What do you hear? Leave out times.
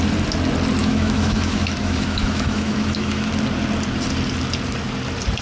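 Marinated fish pieces deep-frying in hot oil in a kadai: a steady sizzle with frequent small pops and crackles, easing off gradually.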